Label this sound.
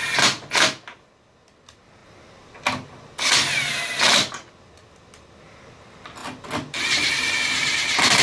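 cordless driver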